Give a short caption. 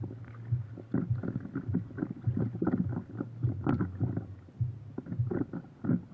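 River wavelets lapping and slapping against a small floating craft right at the waterline. The splashes are irregular over a low rumble.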